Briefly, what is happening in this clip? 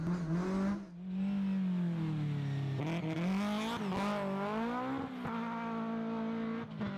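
BMW M3 E30 rally car's four-cylinder engine revving hard, its pitch climbing again and again and dropping back sharply at each gear change or lift of the throttle.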